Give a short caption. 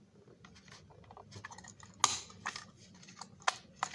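Plastic S gauge locomotive shell being handled and pressed onto its chassis: scattered light plastic clicks and knocks, with a few sharper clicks as it snaps into place.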